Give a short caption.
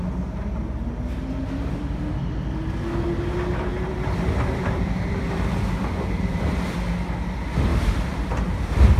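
Large enclosed Archimedes screw pump turning, with water churning and splashing around the screw at the bottom of the trough. The water thins out as the pump runs nearly dry at low water.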